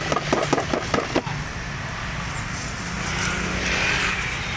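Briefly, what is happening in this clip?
Steady street traffic running past.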